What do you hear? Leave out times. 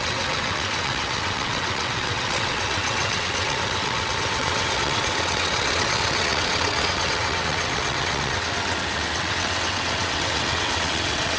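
Heavy tractors and a pickup truck passing slowly one after another, their engines running with a steady low rumble.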